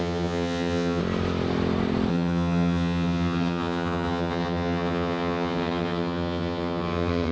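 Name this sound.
jet airliner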